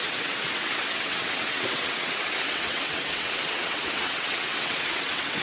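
Small waterfall pouring into a rock pool: the steady, unbroken noise of falling water.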